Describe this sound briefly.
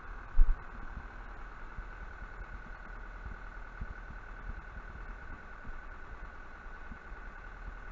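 Tractor engine running steadily at idle.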